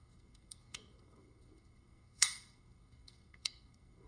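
McNees Mac 2 folding knife on phosphor bronze thick pivot washers, its blade flicked open with one sharp metallic snap as it locks out about two and a half seconds in. A few lighter clicks come before and after as the blade is handled.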